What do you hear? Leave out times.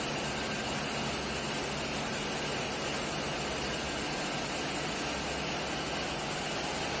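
Steady, loud drone of diesel engines running in a tugboat's engine room, a dense machinery noise with a low hum.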